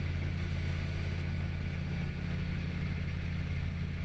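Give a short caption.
Light aircraft's piston engine and propeller running steadily in flight.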